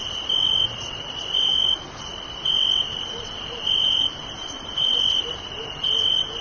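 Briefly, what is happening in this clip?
Crickets chirping in a night chorus.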